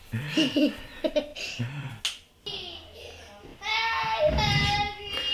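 People laughing, with a cough, then a small child's high-pitched laughing or squealing in the second half.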